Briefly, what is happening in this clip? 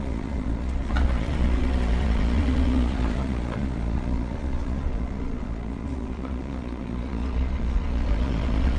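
Scania N230UD Omnicity double-decker bus's five-cylinder diesel engine running under way, heard from on board, its note rising and falling with speed, with occasional rattles from the bodywork.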